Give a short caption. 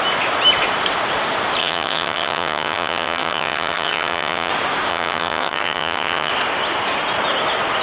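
Steady hiss of outdoor ambience through a trail camera's microphone.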